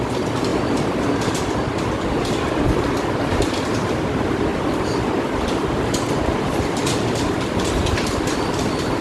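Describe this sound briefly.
Several plastic Rubik's-type twisty puzzles being turned quickly at once: a continuous irregular clicking and rattling of the layers, over a steady room hum.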